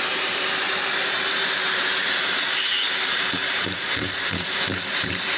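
Vacuum cleaner running steadily with a constant hum. From about halfway through, a regular pulsing joins it, about three times a second.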